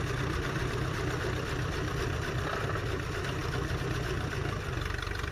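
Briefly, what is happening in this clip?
1946 Fordson Major E27N's 4.4-litre four-cylinder side-valve petrol/TVO engine running steadily under load, pulling a mounted plough through the ground.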